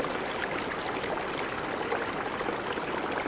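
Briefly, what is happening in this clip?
River water running steadily over stones, an even babbling rush of flowing water.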